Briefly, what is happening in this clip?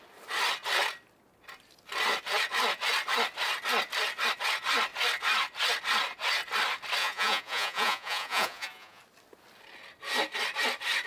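Bow saw cutting through a dead tree limb in two long runs of rapid strokes.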